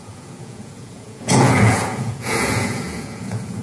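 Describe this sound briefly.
A man breathing and shifting while sitting at a table in a quiet small room.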